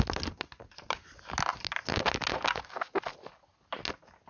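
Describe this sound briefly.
Scattered crunching, scraping and thunks of dry granules and the vacuum being handled on a hard floor, in bursts with pauses.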